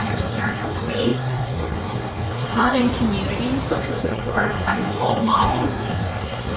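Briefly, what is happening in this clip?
Steady, unbroken high-pitched chirring of insects in summer greenery, with a faint voice talking quietly underneath.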